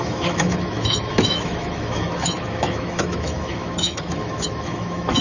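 Hydraulic metal-chip briquetting press running: a steady hum from its motor and hydraulic pump, with scattered sharp metallic clinks and clicks throughout.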